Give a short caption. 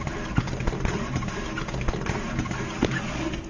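Automatic rhinestone-setting machine at work on a wax ring model.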